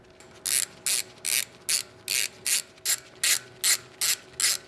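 Hand ratchet with a hex bit clicking in about a dozen even strokes, roughly two and a half a second, starting about half a second in, as the Allen-head screws of a manual locking hub are run in.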